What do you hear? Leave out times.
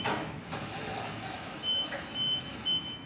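Komatsu 1.5-ton stand-up battery-electric reach truck on a test run, its warning beeper sounding in short, high, irregularly spaced beeps, with scattered clunks and knocks from the truck.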